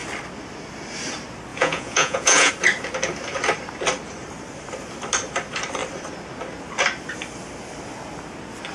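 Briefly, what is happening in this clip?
Metal drill press parts clanking and scraping together as the table bracket and rack are slid onto the steel column and fitted, with scattered clicks and knocks.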